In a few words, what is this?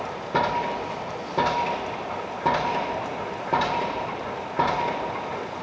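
mechanical impacts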